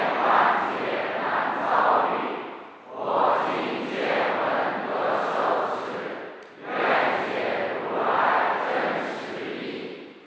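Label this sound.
chanting crowd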